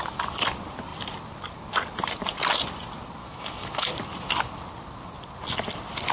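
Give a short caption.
Yellow Hunter rubber boots stepping in soft mud and wet leaf litter.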